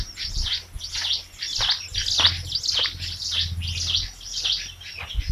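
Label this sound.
bird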